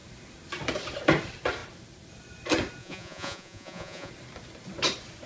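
Empty cardboard drink case knocking and scraping on a tile floor as a cat plays inside it and shoves it around: a handful of irregular short thumps and scuffs.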